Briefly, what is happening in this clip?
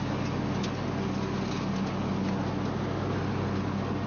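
Husqvarna YTH22V46 lawn tractor's V-twin engine running steadily under load as its mower deck cuts brush. Repeated sharp cracks and snaps of sticks and debris hit by the blades come mostly in the first two-thirds.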